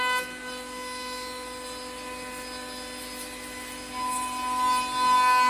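A 5-axis CNC router spindle milling a wooden chair part: a steady high whine with the cutter rasping through the wood. It drops slightly about half a second in and gets louder from about four seconds in as the cut bites harder.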